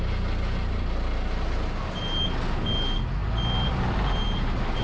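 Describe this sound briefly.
MSRTC bus engine running steadily with vehicle rumble.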